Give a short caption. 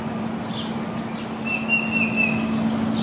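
Wild songbirds calling outdoors.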